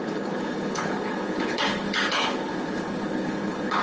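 Metal parts of a surgical diathermy handpiece insert clicking together as they are handled and fitted: a faint click about a second in, three sharp clinks in quick succession about halfway through, and one more near the end.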